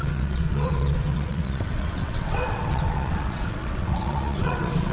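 Short animal calls, several in a few seconds, over a steady low hum.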